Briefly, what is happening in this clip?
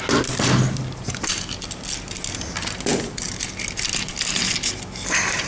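Aluminium channel and metal brackets of a robot drivetrain chassis clinking and knocking as they are handled and fitted together. Scattered light clicks.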